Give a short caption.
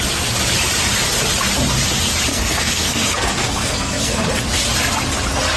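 Running water from a hose pouring into a basin and splashing as freshly boiled noodles are rinsed and rubbed by hand in a plastic colander.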